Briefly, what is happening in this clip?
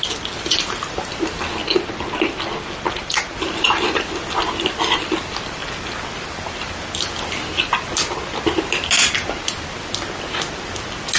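Close-miked chewing and wet mouth sounds of a person eating fufu with ogbono soup by hand, with scattered sharp lip smacks and clicks, a few much louder than the rest.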